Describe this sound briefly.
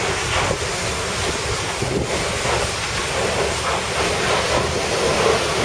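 Steady, loud rushing noise of wind and sea over the deck of a ship running at full ahead.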